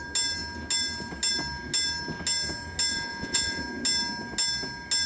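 A warning bell strikes steadily about twice a second, each strike ringing out and fading before the next, over the low rumble of a tram rolling slowly on its rails.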